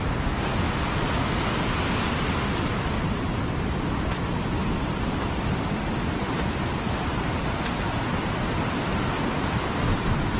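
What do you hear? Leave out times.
Ocean surf breaking and foam washing over a shallow beach.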